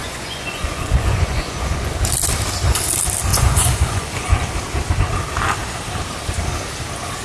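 Outdoor woodland ambience on a moving phone microphone: uneven low rumbling, with a few short high chirps from birds about two seconds in.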